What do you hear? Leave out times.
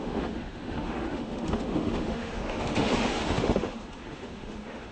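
Mountain bike descending a gravel and dirt trail.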